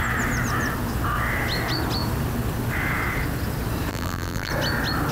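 Crows cawing repeatedly, about four rough calls of roughly half a second each, with small birds giving short, high, falling chirps in between.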